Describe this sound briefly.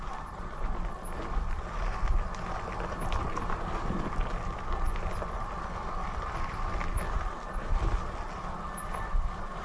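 Wired Cruiser e-bike ridden over a rutted dirt trail: a steady whine from its electric motor over an uneven low rumble, with knocks and rattles as the tyres and frame jolt over bumps.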